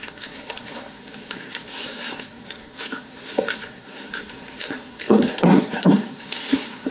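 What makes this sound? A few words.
dog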